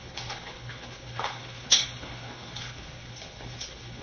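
A fork on a metal sheet pan: faint scattered ticks and one sharp click about two seconds in, over a steady low hum.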